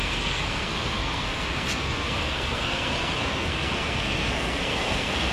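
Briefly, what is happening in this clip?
Steady noise of distant highway traffic, an even wash with a low rumble and no distinct events.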